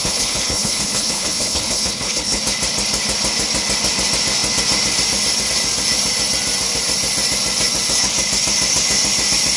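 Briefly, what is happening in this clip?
A 48-inch vertical band saw running with a steady mechanical din and a high whine, while a log is fed along its table to the blade.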